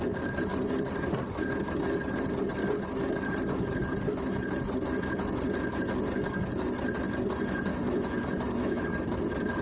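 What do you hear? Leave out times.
Steam traction engine under way along the road: a steady, fast mechanical clatter of the running engine and gearing.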